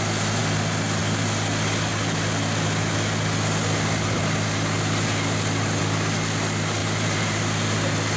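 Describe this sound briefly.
Heavy diesel machinery of a blasthole drill rig and crane truck running steadily at constant engine speed: a low, even hum under a broad hiss.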